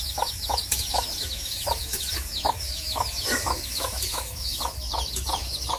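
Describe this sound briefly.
Raw chicken pieces hitting hot oil in an iron wok and sizzling loudly.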